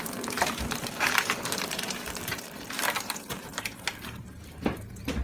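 A string of wet, live black snapper on a rope stringer being handled and laid on a wooden board: rustling, slaps and knocks of fish and rope against the wood. The knocking is dense for the first few seconds, then thins to a few single knocks.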